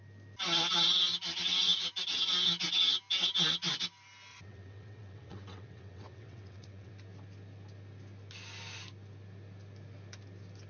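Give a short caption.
Proxxon rotary tool's abrasive cutoff disc grinding through a steel screw held in a vise.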